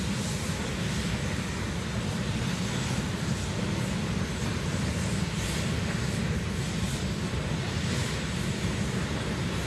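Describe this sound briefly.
Jet dragsters' turbine engines running at the starting line.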